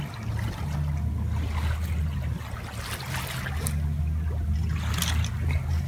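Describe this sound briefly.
Small boat under way: its engine runs with a steady low drone, and water splashes against the hull now and then.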